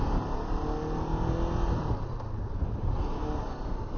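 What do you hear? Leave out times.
Sport motorcycle being ridden along a road: heavy wind rumble on the microphone over the running engine.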